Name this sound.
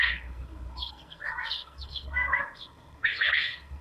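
quail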